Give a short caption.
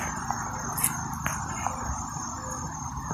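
Steady high-pitched trilling of insects.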